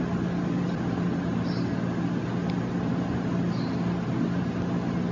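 Steady low hum with a light hiss of background noise, and a faint tick about two and a half seconds in.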